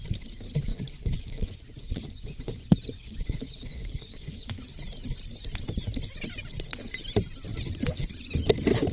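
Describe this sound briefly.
Water splashing and crackling against an action camera held low on a paddled kayak, with frequent sharp knocks.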